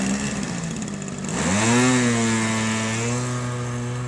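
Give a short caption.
Engine and propeller of a 106-inch Hangar 9 Piper Cub model plane, idling steadily on the ground.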